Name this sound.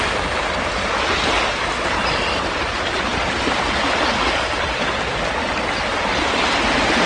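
goose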